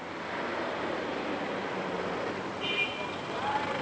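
City street traffic noise, a steady hum of passing vehicles, with a brief high squeal about three seconds in.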